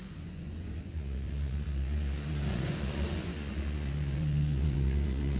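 Low rumble of a motor vehicle's engine off-screen, growing louder from about a second in and peaking near the end.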